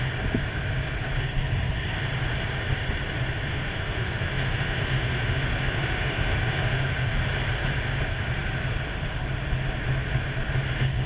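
Steady wind noise rushing over a bike-mounted camera's microphone as a Honda VFR800 motorcycle cruises at a constant pace, with the low, even drone of its V4 engine underneath.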